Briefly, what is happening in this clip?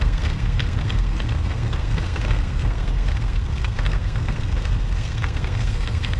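Studded bicycle tyres (Schwalbe Marathon Winter Plus) crackling and crunching over snow and ice while riding. Under it is a steady low rumble of wind buffeting the action-camera microphone.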